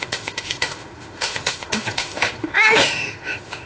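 A brand-new deck of Bicycle playing cards being overhand-shuffled by hand: a quick run of light card clicks and slaps, with a short pause about a second in. A brief burst of a person's voice comes near the three-second mark.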